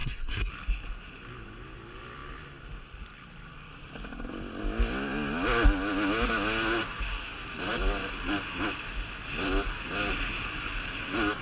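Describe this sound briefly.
KTM 250 SX two-stroke motocross bike ridden hard, heard from the rider's helmet camera. The engine revs rise and fall over and over as the throttle is worked.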